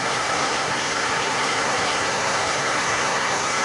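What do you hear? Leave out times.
Tractor engine running steadily, loud and unchanging throughout.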